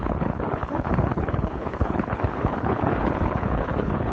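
Heavy wind buffeting the microphone of a camera moving along a road in an open vehicle, a dense steady rumble with the noise of travel underneath.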